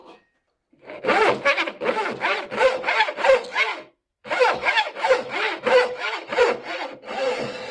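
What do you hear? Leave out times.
Hand saw with a wooden frame cutting through a board. It makes rapid back-and-forth strokes in five runs with short breaks between them.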